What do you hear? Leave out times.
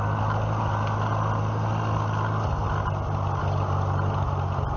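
Farmall H tractor's four-cylinder gasoline engine running steadily as the tractor is driven, on its freshly reinstalled carburetor.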